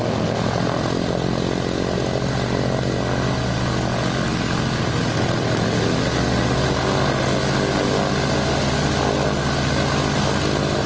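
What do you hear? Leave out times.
A Douglas DC-3's two Pratt & Whitney radial engines running steadily on the ground, an even propeller drone whose pitch shifts slightly now and then.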